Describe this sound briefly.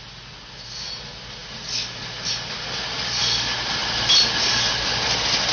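CrossCountry Class 220 Voyager diesel-electric multiple unit passing through the station, its engine hum and wheel-on-rail noise growing loud as it draws level.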